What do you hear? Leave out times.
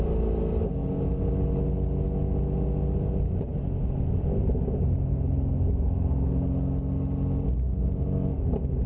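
Mercedes-AMG GT R's twin-turbo V8 heard from inside the cabin under hard acceleration on track, its pitch climbing and dropping back suddenly at each gear change, several times over, with steadier stretches between.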